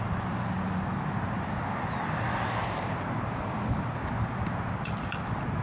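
Steady open-air rumble of wind and distant traffic. About five seconds in come two sharp knocks, a third of a second apart, as the cricket ball is delivered and struck by the batsman's bat.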